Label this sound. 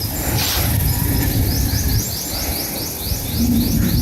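outdoor ambience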